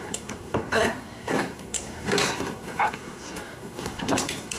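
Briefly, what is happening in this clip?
A metal food can being cut open with a knife.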